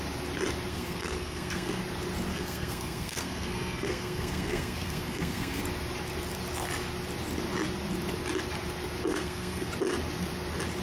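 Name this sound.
cornstarch crunching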